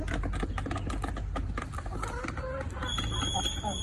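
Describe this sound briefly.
Backyard chickens pecking at feed, a dense patter of rapid beak clicks against the ground and feeder, mixed with short clucking calls from the flock.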